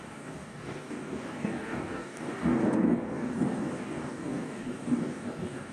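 Heavy rain falling steadily, with a rumble of thunder that builds about one and a half seconds in, is loudest around two and a half seconds in, and fades away over the next couple of seconds.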